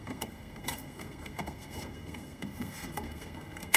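A releasable plastic zip tie being worked around a small part by hand: faint rubbing and handling, then a quick run of ratchet clicks near the end as the tie is pulled tighter.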